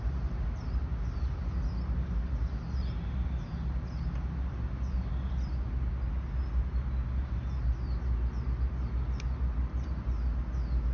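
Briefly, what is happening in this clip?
A steady low mechanical hum, like a motor running.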